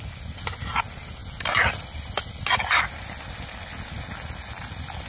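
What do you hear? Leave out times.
A spoon stirring and scraping a pot of pea-and-paneer curry cooking on a fire.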